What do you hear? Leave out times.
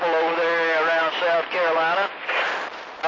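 AM CB radio receiver.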